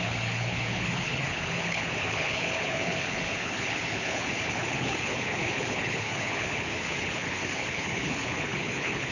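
Steady fan-like hiss of workshop background noise, with a single light click about two seconds in.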